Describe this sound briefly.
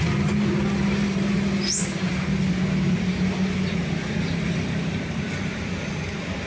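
Steady low mechanical hum that slowly fades.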